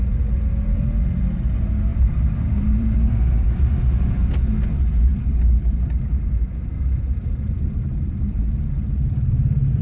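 Car engine running at low speed with a steady low rumble, heard from inside the vehicle's cabin, with a few faint clicks about halfway through.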